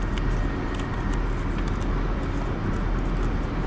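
Steady hum of a metro station concourse, with a few faint light clicks as a banknote is pushed into a ticket machine's note slot.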